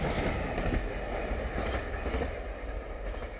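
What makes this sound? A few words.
locomotive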